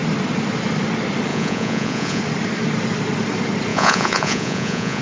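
Steady low background rumble, with a quick run of three or four sharp clicks about four seconds in.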